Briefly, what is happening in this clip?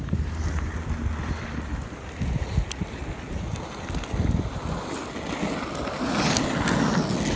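Footsteps on an asphalt track and wind buffeting a hand-held microphone while walking, an uneven low rumble with scattered knocks.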